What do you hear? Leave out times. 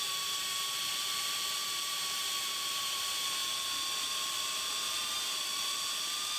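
XK X300 quadcopter's four motors and propellers whining steadily as it hovers, held in place by its optical-flow positioning.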